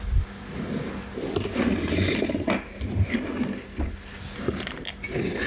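Handling noise: soft knocks, taps and rustling as hands move a laptop motherboard and pick up a handheld magnifier on a silicone repair mat, over a faint steady hum.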